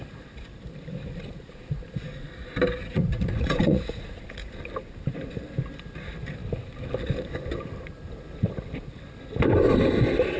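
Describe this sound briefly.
Muffled underwater sound of shallow surf: water surging and sloshing in irregular bursts, with several sharp knocks scattered through it.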